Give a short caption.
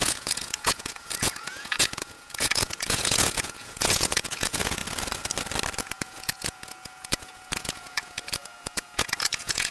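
Steel octagonal electrical boxes and sheet metal being handled and fastened on a workbench: many sharp metallic clicks and clatters, with a cordless drill running in short bursts.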